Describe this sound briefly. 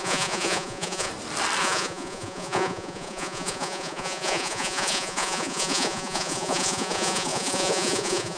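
A rolled bundle of bubble wrap and towel being rolled back and forth under the palms on a board, a rhythmic rubbing swish with bubble-wrap crinkle. This is the rolling stage of wet felting a wool cone. A few sharp clicks come through now and then.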